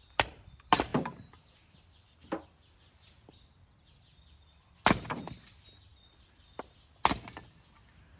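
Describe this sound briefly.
Axe chopping firewood logs on a wooden chopping block.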